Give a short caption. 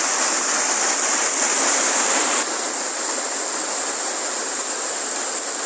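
A mountain stream rushing and splashing over boulders in small cascades, a steady loud rush of water.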